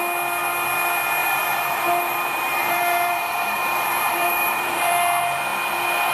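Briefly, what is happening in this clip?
A 6090 CNC engraving machine's high-speed spindle runs steadily while its small engraving bit cuts relief lettering into a brass medallion. There is a constant high whine and hiss.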